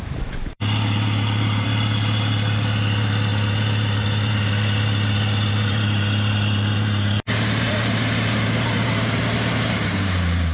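Four-wheel-drive's engine running at steady revs while towing a camper trailer through soft sand. The sound cuts out sharply twice, and the engine note drops in pitch near the end as the vehicle eases off.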